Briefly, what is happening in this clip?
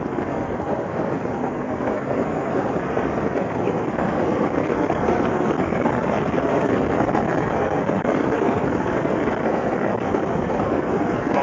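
Steady rush of wind and tyre noise from a moving car, picked up by a camera mounted on the outside of the body. The level swells and eases gently as the car goes on.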